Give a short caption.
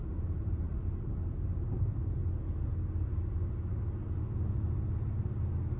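Car cruising at highway speed: a steady, low rumble of road, tyre and engine noise.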